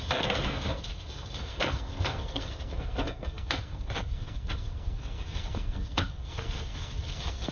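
Sheet-metal stovepipe sections knocking, clinking and scraping as they are handled and slid together, with footsteps in dry leaves, over a low steady rumble.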